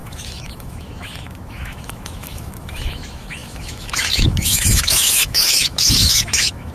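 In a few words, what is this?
starling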